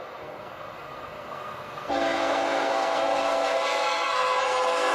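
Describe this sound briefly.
Freight locomotive's multi-note chord air horn sounding four blasts, long, long, short, long: the standard grade-crossing signal. After the last blast, loaded freight cars roll past with wheels clacking over the rail joints.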